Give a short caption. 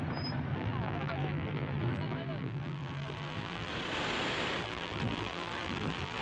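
A Toyota Land Cruiser 40-series off-roader's engine running as it rolls over gravel.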